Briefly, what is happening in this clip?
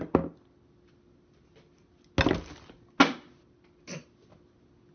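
Groceries being set down on a kitchen countertop one after another.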